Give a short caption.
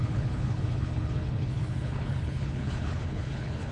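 Norfolk Southern freight train with hopper cars passing, a steady low rumble that slowly grows fainter.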